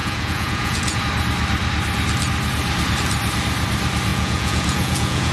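Diesel locomotives of an approaching BNSF freight train running with a steady low engine drone that grows louder as the train nears, with a few faint clicks from the wheels on the rails.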